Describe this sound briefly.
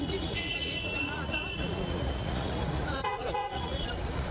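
Vehicle horns honking in street traffic.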